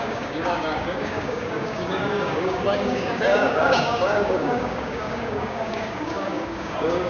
Berlin, Kreuzberg, Möckernbrücke station - escalaotr
while waiting on the platform i notice a rattle filling the station, nicely reverberated off the walls and roof. the escalator on the other side of the tracks was making the sound. talks of the passengers, train arrives.
Berlin, Germany